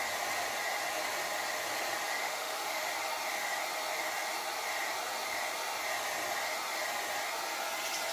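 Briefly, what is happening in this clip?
Handheld hair dryer running steadily, blowing dust off a computer RAM module held in front of it. A constant rush of air with a steady motor whine.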